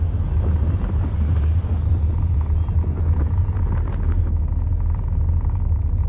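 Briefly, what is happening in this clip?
Steady low rumble of a car driving, engine and road noise heard from inside the moving car.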